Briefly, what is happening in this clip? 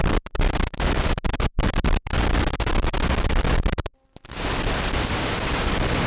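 Loud steady hiss of radio static.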